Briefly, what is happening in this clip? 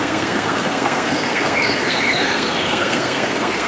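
Shallow stream rushing steadily over rocks, with a handful of short high chirps from white-eyes (pleci) scattered through it.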